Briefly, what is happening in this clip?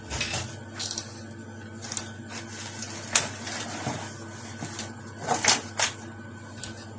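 Scattered soft thumps and rustles from a kitten pouncing and batting at a dangling wire on a fabric couch, about five short bursts, over a steady low hum.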